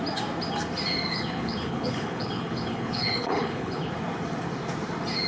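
Outdoor forest ambience: a steady run of short high chirps, about four a second, with a falling whistled call every couple of seconds. One brief loud sound about halfway through.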